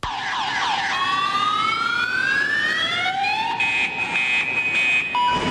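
Car alarm going off, starting suddenly under half a second in and cycling through its tones: a long rising whoop, then a steady, high, pulsing tone.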